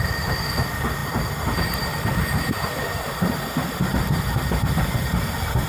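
Low, uneven rumble of wind buffeting the microphone, with small irregular knocks that grow busier about halfway through.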